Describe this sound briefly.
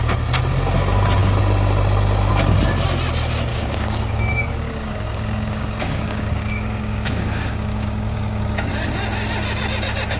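JCB 3DX backhoe loader's diesel engine working as it scoops and lifts a bucket of mud.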